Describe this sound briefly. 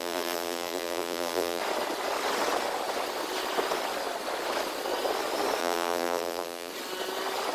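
Motorcycle on the move, with steady wind and road noise rushing over the rider's microphone.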